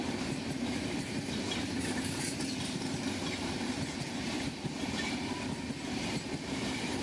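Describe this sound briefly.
Long passenger train passing close by, its coach wheels clattering over the rail joints with a steady rumble.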